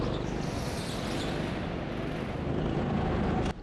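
Go-kart driving at speed, heard from its onboard camera as a steady noisy rush with a low rumble. It drops out briefly just before the end.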